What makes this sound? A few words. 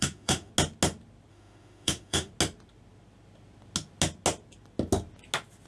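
pliers tapping blade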